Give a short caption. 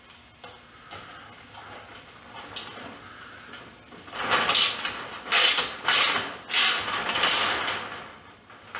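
Sheet-metal light cover with a wire-mesh guard being handled and fitted.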